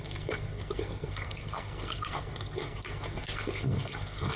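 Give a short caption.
A person chewing and biting crunchy food, including fresh green chili, close to the microphone: a long run of small crunches and wet mouth clicks, faint.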